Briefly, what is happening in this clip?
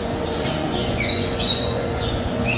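Small birds chirping in quick, repeated short calls, over a faint steady low background.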